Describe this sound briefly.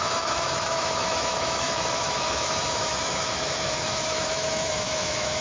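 A chainsaw cutting firewood: three short bursts of cutting with lulls between.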